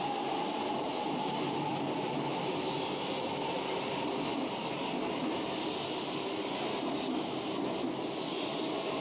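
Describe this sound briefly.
E4 series Max double-decker Shinkansen pulling out and gathering speed, its cars rolling past with a steady rumble of wheels on rail.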